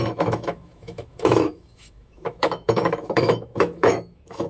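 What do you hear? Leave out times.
A hammer striking a steel spanner wrench on the center nut of an LG top-load washing machine's wash tub, tapping it clockwise to tighten the nut onto the drive shaft.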